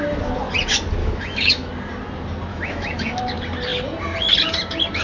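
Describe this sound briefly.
A flock of budgerigars chirping.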